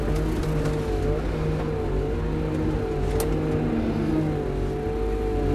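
Cat 938M wheel loader with its hystat (hydrostatic) drive running in ice mode on a loaded carry run: a steady engine note with a whine that drifts gently up and down as the machine eases its speed, growing a little louder near the end.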